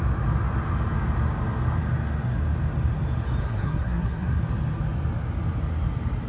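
Steady low rumble of a freight train approaching, with no break or change.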